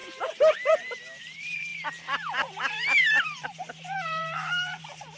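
Budgerigars chirping and squawking at close range, mixed with high, excited human squeals: many short arching calls and a few longer rising-and-falling cries.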